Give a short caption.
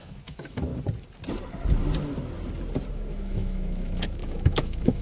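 Volkswagen Polo 6N2 driving, heard from inside the cabin: a steady low engine and road rumble whose pitch drifts up and down.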